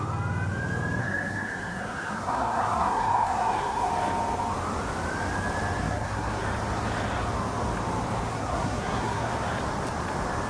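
Fire engine siren wailing in slow rising and falling sweeps, with a steady two-note tone sounding alongside it at times, over the rumble of road traffic.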